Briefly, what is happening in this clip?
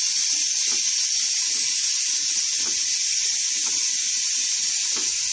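Steady, loud hiss of compressed air from an air hose rushing into a tubeless manure spreader tire whose bead has not yet seated, with faint, irregular clicks and knocks underneath.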